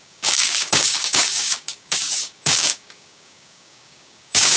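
Paper rustling and scraping in short bursts as cut-out paper shapes are slid by hand across a sheet, four quick bursts in the first three seconds and one more about four and a half seconds in.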